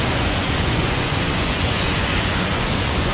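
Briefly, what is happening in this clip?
Steady wind rushing over the microphone, with a low hum underneath and no distinct events.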